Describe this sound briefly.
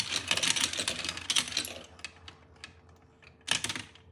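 Plastic balls of a VTech Marble Rush run rolling and clattering through plastic tracks, chutes and a bowl funnel.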